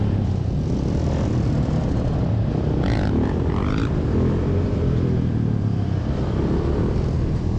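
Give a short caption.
Sport ATV engine running and revving on the move, its pitch rising and falling with the throttle, with other dirt bikes and quads riding alongside.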